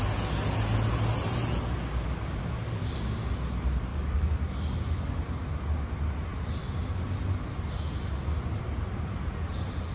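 Steady low rumble of background noise, like distant traffic, with faint soft scuffs every second or two.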